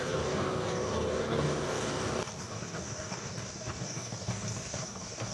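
Small boat's outboard motor running steadily, dropping abruptly to a lower, idling sound about two and a half seconds in, with a few faint knocks after.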